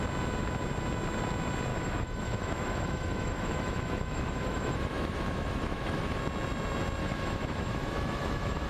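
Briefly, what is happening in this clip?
Electric motor and propeller of a 900mm Popwing flying wing, heard onboard as a steady whine with wind rush across the microphone.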